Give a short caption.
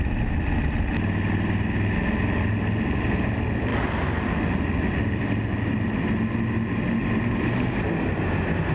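A vehicle's engine running steadily while driving, with road and wind noise, its pitch shifting slightly as the speed changes, carrying on as the vehicle enters a rock tunnel.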